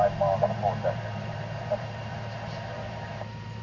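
A voice coming through a radio receiver, thin and narrow-band, ending about a second in. Radio hiss follows in the same narrow band and cuts off suddenly about three and a half seconds in. A steady low hum runs underneath.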